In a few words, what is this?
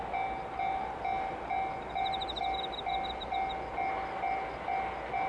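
crossing bell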